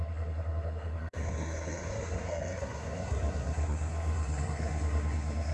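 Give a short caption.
Train sounds over the steady low hum of a diesel locomotive's engine.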